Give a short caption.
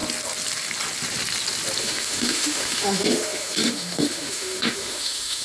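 Metal spatula scraping and knocking against an aluminium wok as chopped vegetables sizzle in hot oil. The strokes come irregularly, and many leave the wok ringing briefly.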